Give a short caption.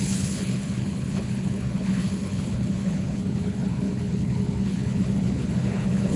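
Steady low mechanical hum of kitchen machinery.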